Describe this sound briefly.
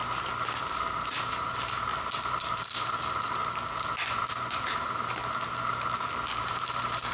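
Cellophane shrink wrap being slit and torn off a CD digipak.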